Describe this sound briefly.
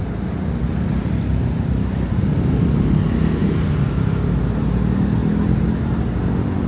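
City street traffic: cars passing close by.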